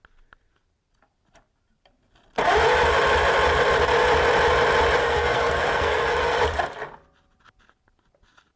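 Farmall Cub's four-cylinder engine turned over by its starter for about four seconds, starting about two and a half seconds in, with an even rhythmic chug. It cranks without firing, with no fuel yet, while the new coil and points are checked for spark.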